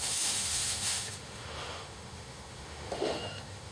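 Plastic bag crinkling and rustling as a latex balloon is pulled out of it, in the first second and a half, followed by a short, brief sound about three seconds in.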